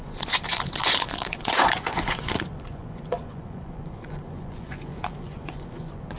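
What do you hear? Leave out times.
A foil Donruss baseball card pack being torn open and crinkled.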